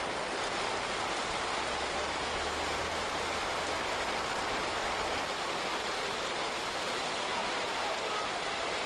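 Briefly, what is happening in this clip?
Steady heavy rain falling outdoors, an even hiss with no letup.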